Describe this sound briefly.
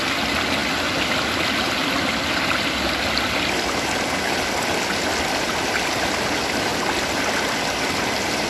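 Shallow mountain stream running over stones, a steady rushing and burbling of water.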